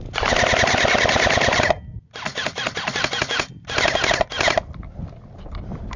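Airsoft electric M4-style rifle (AEG) firing on full auto: three bursts of rapid shots, the first about a second and a half long, the next two shorter and broken up, ending about five seconds in.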